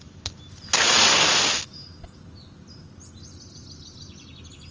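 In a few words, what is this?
match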